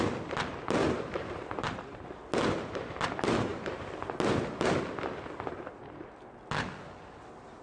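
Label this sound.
firework cake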